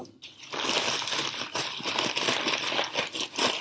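Paper bakery bag crinkling and rustling continuously as hands work a hard, stale baguette inside it, a dense crackle of many small clicks starting under a second in.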